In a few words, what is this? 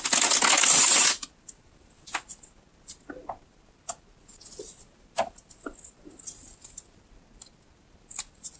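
food wrapper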